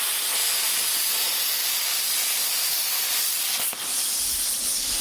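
Hand-held plasma cutter at 40 amps cutting through a rusty steel flat bar at a quick travel speed: a loud, steady hiss of the arc and air jet that starts abruptly, with one brief dip about four seconds in.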